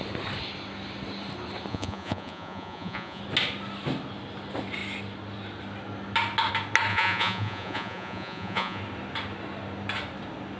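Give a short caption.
A utensil clinking against a small stainless steel bowl as egg mixture for an omelette is beaten, in quick irregular runs of sharp clinks with short pauses between them.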